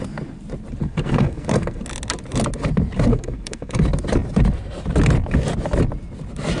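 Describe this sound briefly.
Irregular clicks, knocks and rattles of plastic and metal parts being handled around a car's cabin blower fan housing under the dashboard, busiest in two stretches with a short lull between them.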